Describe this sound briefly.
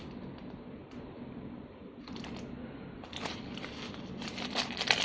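Plastic bag of diamond-painting drills crinkling as it is handled, with light clicks, in scattered short bursts.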